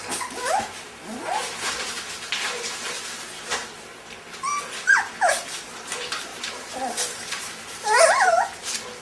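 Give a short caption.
Five-week-old Brittany puppies whining and yipping while playing.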